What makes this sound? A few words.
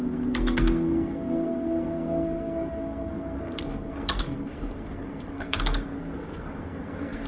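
computer keyboard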